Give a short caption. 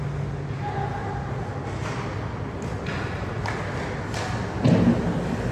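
Ice hockey play: a series of sharp clacks of sticks and puck on the ice.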